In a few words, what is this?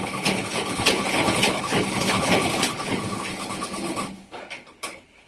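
sewing machine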